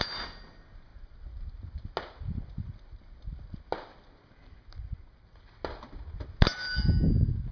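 Colt 9mm submachine gun fired at a slow pace, about five spaced shots, the first and last the loudest and followed by a short metallic ring.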